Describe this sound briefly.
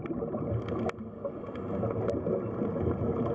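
Underwater sound.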